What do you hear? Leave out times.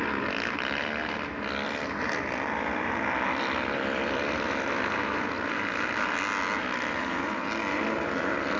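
A pack of motocross dirt bikes revving as they climb a steep dirt hill track, many engines overlapping in a continuous buzz that rises and falls in pitch.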